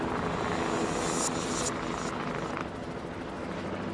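Light helicopter hovering low, its rotor and turbine making a steady, dense noise.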